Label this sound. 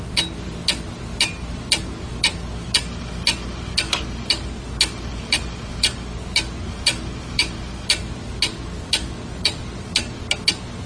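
clock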